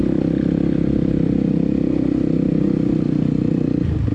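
Dirt bike engine running steadily under the rider while riding a dirt trail, with its note changing about four seconds in.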